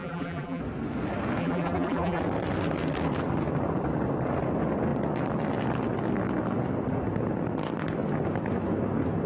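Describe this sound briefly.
Antares rocket's first stage, with its two RD-181 engines at full thrust during ascent, heard as a loud, deep rumble with occasional sharp crackles.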